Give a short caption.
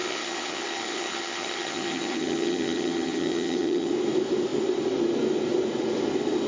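Air blower feeding a homemade gas turbine combustion chamber, a steady rush of air with a high whine.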